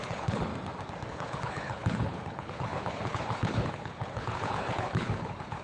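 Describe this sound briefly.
Italian ground-level firework batteria going off: a dense, rapid, unbroken crackle of firecracker bangs.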